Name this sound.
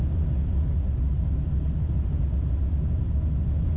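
airliner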